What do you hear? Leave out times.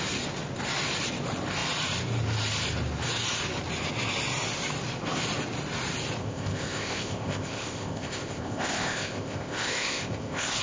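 Hand scraping or sanding on a small diecast model-car part.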